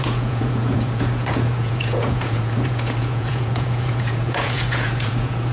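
Pages of a paper sticker book being flipped and handled: soft rustles and light crisp clicks, with a sharper paper snap about four and a half seconds in, over a steady low hum.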